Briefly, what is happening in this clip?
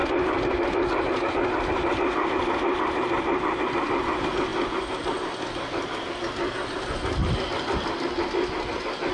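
G-scale model steam train (the Piko White Pass & Yukon Route passenger train) rolling along its track, heard from on board: a steady rumble and clatter of the wheels running over the rails, with a thin high whine coming and going.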